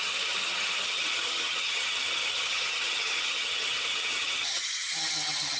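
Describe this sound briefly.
Electric orbital sander running under load, sanding a 3D-printed PETG Carbon plastic panel flat.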